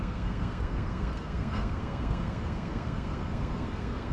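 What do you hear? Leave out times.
City street traffic: a steady rumble of passing vehicles.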